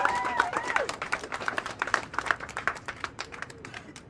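A small audience applauding, with cheering shouts in the first second. The clapping then thins out and fades.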